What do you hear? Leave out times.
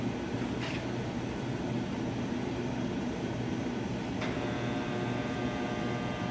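Steady hum and air noise of running lab equipment around a scanning electron microscope.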